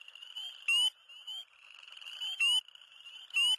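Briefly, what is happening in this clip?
Spring peepers calling.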